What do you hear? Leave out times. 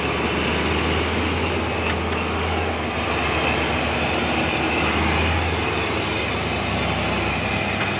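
Heavy diesel engines of a crawler bulldozer and a log-laden Mercedes-Benz 3836 timber truck working hard under load, their drone shifting in level now and then.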